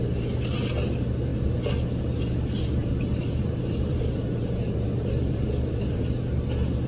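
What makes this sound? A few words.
dishes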